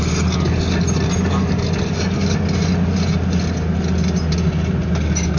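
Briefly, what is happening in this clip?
Hydraulic rock breaker on a Tata Hitachi ZAXIS 220LC excavator hammering rock in spells of rapid blows, over the excavator's diesel engine running steadily under load.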